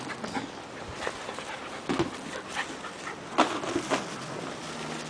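Small dog scuffling about in the grass, with a few short, scattered scuffs and clicks.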